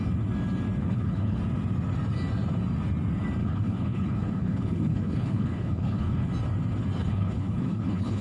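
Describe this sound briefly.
Steady road and engine noise heard from inside a moving vehicle, a constant low rumble with no change in pace.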